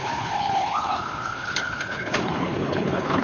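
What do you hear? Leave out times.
Electric EZGO TXT 48-volt golf cart's motor and drivetrain whining as it drives.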